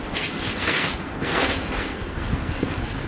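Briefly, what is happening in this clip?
Clear plastic wrapping crinkling and rustling as it is pulled off a camera box by hand, in irregular bursts.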